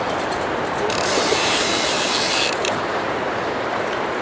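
Centerpin reel spinning, a high buzz starting about a second in and lasting about a second and a half before stopping abruptly, over the steady rush of river water.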